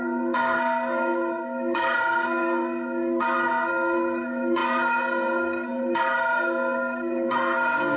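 A single bell tolling slowly, struck six times about every one and a half seconds, each stroke ringing on into the next. Near the end, bowed strings come in beneath it.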